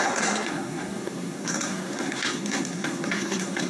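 Hard plastic fishing lures and their metal treble hooks clicking and rattling against each other and a plastic tackle box as hands pick through and untangle them: a string of light, irregular clicks.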